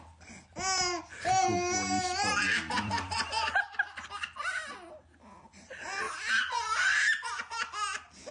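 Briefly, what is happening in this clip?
Baby laughing hard in repeated spells of belly laughter.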